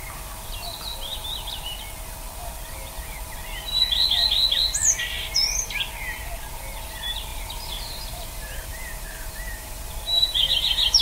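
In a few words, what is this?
bird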